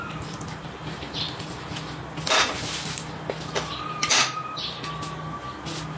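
Gloved hands working raw meat and sliced onions on a countertop: faint handling noise with two sharp slaps or knocks, about two seconds apart, over a faint steady hum.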